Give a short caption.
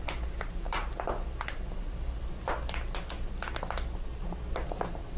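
Plastic spout pouch of sauce being squeezed and wrung by hand, giving off irregular crinkling and crackling with many small clicks.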